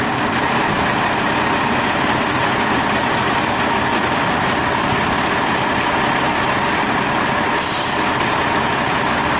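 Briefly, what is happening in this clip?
Heavy diesel truck engine running steadily.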